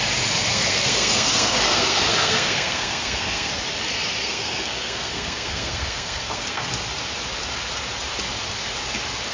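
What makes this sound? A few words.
rain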